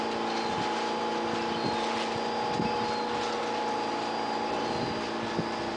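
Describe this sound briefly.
Steady mechanical hum of a New York subway car's onboard equipment, heard from inside the car, holding several steady tones.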